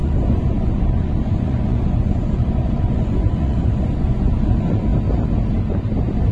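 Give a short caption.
Steady low rumble of a ferry under way, its engines and wake heard from the open deck, with wind on the microphone.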